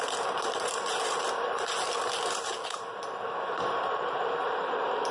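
Silicone spatula stirring and scraping a thick, cooking milk-powder mixture in a frying pan, with scattered clicks and scrapes over the steady hum of an induction cooktop running.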